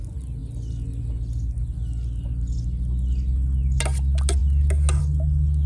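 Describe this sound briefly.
Cooking-utensil sounds: stirring with scattered clinks and knocks against a bowl or pot.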